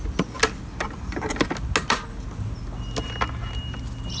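Coiled microphone cable being handled, its connector clicking and tapping a few times, with two sharp knocks close together about two seconds in.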